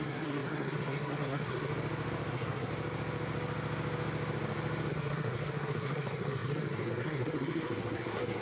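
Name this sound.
motorcycle engine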